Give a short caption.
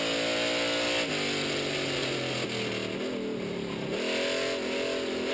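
Street stock race car engine heard from inside the car at racing speed.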